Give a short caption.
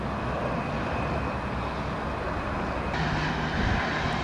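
Jet aircraft engines.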